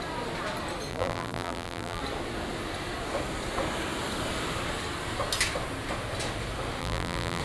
花壇公有市場, Huatan Township - in the public market
Walking in the public market
18 March 2017, ~11:00